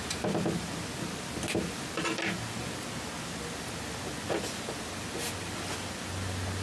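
Fingertips pinching and folding a tiny striped craft piece, giving soft crinkles and clicks in short bursts: a cluster in the first two and a half seconds and a fainter one around four and a half seconds, over a quiet room.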